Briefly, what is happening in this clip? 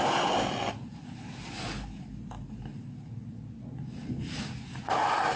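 Embroidery thread being pulled through fabric stretched in a hoop.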